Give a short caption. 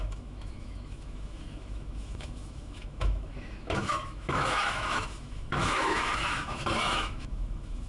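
Scraping and rubbing strokes on a wooden cutting board as pizza dough is cut and shaped into balls, in two spells of short strokes with small knocks between.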